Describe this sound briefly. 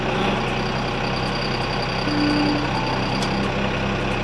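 John Deere 2210's three-cylinder diesel engine idling steadily.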